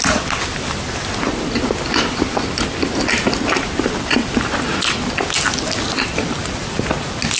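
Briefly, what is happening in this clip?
Chewing of soft chocolate sponge cake with cream filling, with many short wet mouth clicks and smacks.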